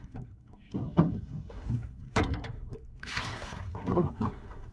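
Water splashing as a hooked squid thrashes at the surface beside a small boat. There is a sharp knock about two and a half seconds in and a longer burst of splashing a little after three seconds.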